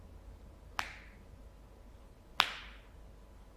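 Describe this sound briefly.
A man's slow, steady tapping.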